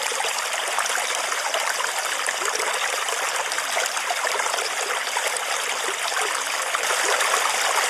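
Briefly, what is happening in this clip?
Steady rain, an even hiss of falling water that never lets up.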